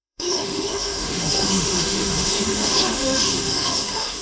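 Domestic chickens: high, falling cheeps repeating about three times a second over low clucking. They start after a brief silent gap at the start.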